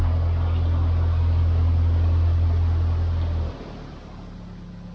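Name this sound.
boat engine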